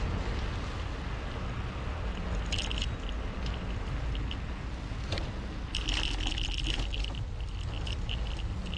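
Wind rumbling steadily on the microphone of a bicycle-ride recording while riding, with short high-pitched chirps coming and going from about three seconds in.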